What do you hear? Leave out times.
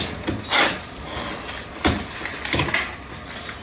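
Irregular clinks, knocks and rattles of small metal objects being picked up and set down.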